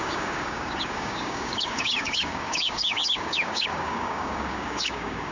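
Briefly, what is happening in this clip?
Eurasian tree sparrows chirping in quick, high runs, coming in several loud flurries with short gaps between them.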